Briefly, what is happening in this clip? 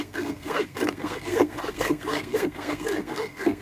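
Metal spoon stirring juice in a mesh strainer, scraping against the mesh to push the pulp-thick juice through.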